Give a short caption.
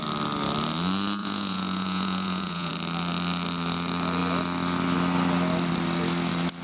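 RC model airplane's small engine and propeller running.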